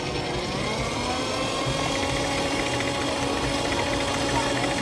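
Arno Planetária electric stand mixer running, beating egg whites with brown sugar for a sponge-cake batter. Its motor whine rises in pitch over the first couple of seconds as it speeds up, then holds steady.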